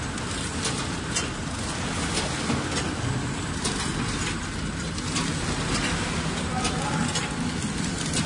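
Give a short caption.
CB-300S three-servo wire ball packing machine running, a steady mechanical noise with frequent sharp clicks.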